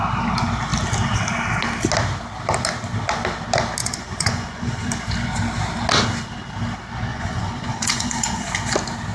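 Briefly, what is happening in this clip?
Chrome combination wrenches clicking and clinking against each other and their rack in a metal toolbox drawer as they are handled. The clicks come scattered and irregular.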